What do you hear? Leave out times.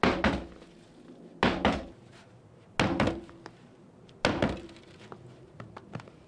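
Axe blows chopping wood.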